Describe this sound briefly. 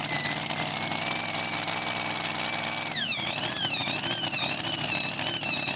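Supercharged engine of a super modified pulling truck idling steadily.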